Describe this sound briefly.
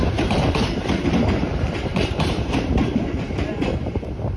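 Pt47 steam locomotive working out of a station: its exhaust beats come at a steady rhythm over a heavy rumble as it passes.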